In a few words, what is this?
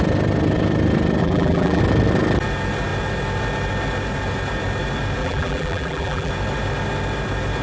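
aircraft engine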